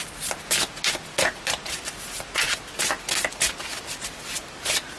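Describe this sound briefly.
A tarot deck being shuffled by hand.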